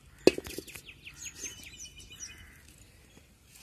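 An aluminium kadai set down on a brick stove, one sharp metallic clank with a brief ring about half a second in. A bird follows with a quick series of short chirps.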